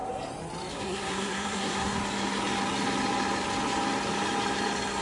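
Premix tea-coffee vending machine dispensing tea: its motor starts with a brief rising whine and then runs with a steady hum as hot tea pours from the tube into a paper cup.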